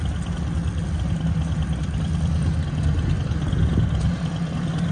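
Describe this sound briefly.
Wind buffeting the microphone during a bicycle ride on a paved road.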